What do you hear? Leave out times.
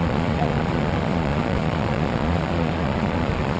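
Steady rushing cockpit noise of a private jet in flight: airflow and engine noise with a faint low hum underneath.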